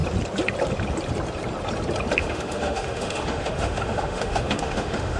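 Liquid trickling as it is poured from a flask, over small sharp crackles from a wood fire in a twig stove. Wind buffets the microphone briefly just after the start.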